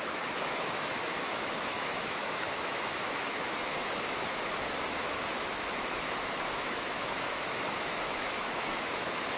Fontaine de gauche à la place du Martroi, Orléans (45 - France)
16 May 2011, 11:07